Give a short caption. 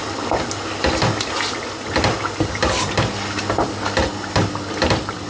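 Wooden spoon stirring a thin, stock-laden tomato stew in a large pot: liquid sloshing, with the spoon knocking and scraping against the pot at irregular intervals.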